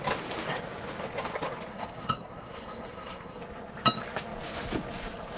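Ladle clinking against a metal cooking pot during stirring: a few light, ringing clinks, the loudest about four seconds in.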